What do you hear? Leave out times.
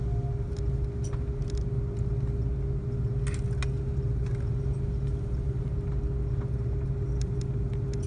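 Cabin noise of an Airbus A330-200 taxiing after landing: a steady low rumble of engines and rolling wheels with a constant hum, and a few brief soft thumps.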